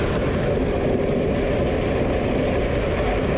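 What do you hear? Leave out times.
Steady rush of wind and road noise on a microphone that is moving at speed, even and unbroken, heaviest in the low range.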